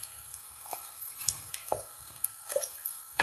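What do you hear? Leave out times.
Wooden spoon stirring chunky ingredients in water in a stainless steel pot.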